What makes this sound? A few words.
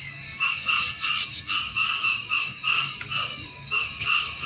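frog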